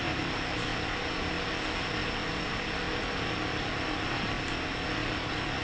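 A steady mechanical hum holding several constant tones, with a faint even hiss and no clear cutting strokes.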